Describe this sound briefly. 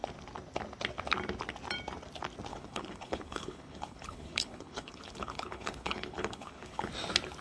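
A dog eating close to the microphone: irregular crunching and chewing of beef kibble mixed with sweet potato and red bell pepper, its mouth working at the plate.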